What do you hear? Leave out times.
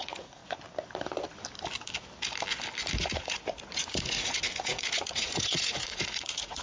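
Two dogs eating dry kibble from wooden bowls: steady crunching and chewing, with rapid clicks of teeth and kibble against the bowls, picked up by a close microphone.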